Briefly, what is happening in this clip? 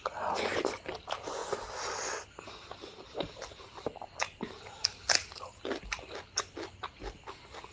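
Close-up mouth sounds of a person eating boiled beef off the bone and rice: biting, chewing and wet smacking with many sharp clicks and crunches throughout.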